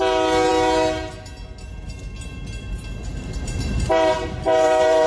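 Train's multi-tone air horn sounding for a grade crossing: one long blast near the start, then a short blast and a long blast from about three and a half seconds in, with the train's low rumble building between them.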